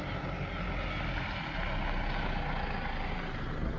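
A vehicle engine idling: a steady low rumble that grows louder about one and a half seconds in.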